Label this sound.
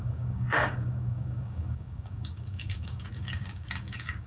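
whisk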